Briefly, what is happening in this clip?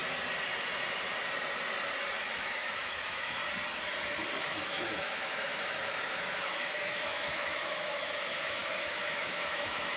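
Electric air blower running steadily, blowing air over wet resin on a board.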